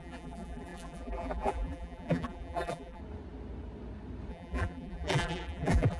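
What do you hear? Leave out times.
Plastic retaining clips of a 2019 Ram 1500 door trim panel popping loose as the panel is pried off the door with a tape-wrapped pry bar: about half a dozen sharp snaps.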